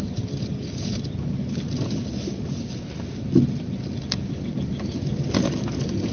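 Car cabin noise while driving slowly over an unpaved dirt road: a steady low rumble of engine and tyres, with a few short knocks and rattles as the car goes over the rough surface.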